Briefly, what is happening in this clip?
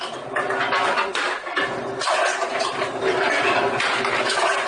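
Automated countertop can crusher running: a steady motor hum under a dense run of clattering clicks and crunches as aluminium cans dropped down its feed tube are flattened side to side.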